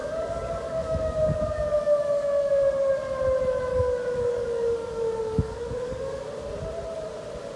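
Whelen outdoor warning siren sounding its wail: a steady tone that rises about half a second in, falls slowly over about five seconds, then rises and starts falling again near the end.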